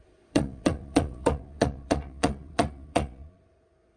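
Hammer striking the steel inner sill of a car body, nine sharp metallic blows at about three a second, each with a short ring.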